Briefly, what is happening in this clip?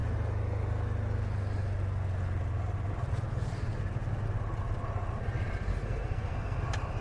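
Side-by-side UTV engine driving off along a trail.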